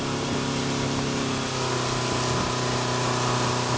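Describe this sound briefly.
Motorboat engine running steadily at speed while towing, over the rush of its churning wake.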